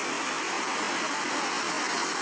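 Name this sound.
ocean surf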